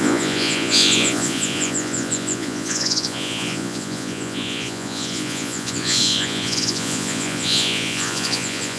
La Couarde-sur-Mer, France - Common Starlings
A big Common Starling colony, singing in the marshland. A lot and a lot of wind in the grass. And also, a very consequent mass of tourists cycling.